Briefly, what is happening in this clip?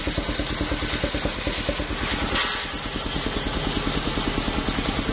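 Engine of a homemade mobile circular sawmill running steadily, driving its large circular saw blade.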